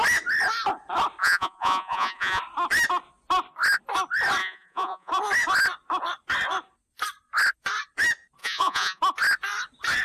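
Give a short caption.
Black-crowned night herons (burung kowak) calling.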